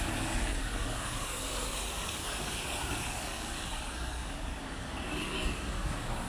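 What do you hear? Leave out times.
Road traffic on a wet street: a steady hiss with a low rumble from passing cars.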